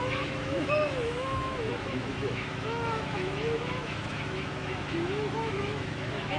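Steady low mechanical hum of a running motor or engine, several constant tones, with people talking in the background.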